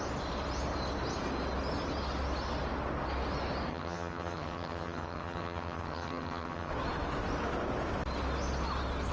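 Small birds chirping, many short high chirps at irregular intervals, over a steady low background rumble.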